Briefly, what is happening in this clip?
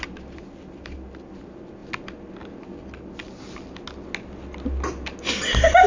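A few faint single key clicks from a mechanical keyboard.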